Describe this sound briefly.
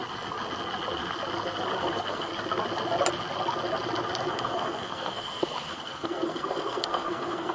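Underwater water noise: a steady hiss and wash, with many faint scattered clicks and crackles.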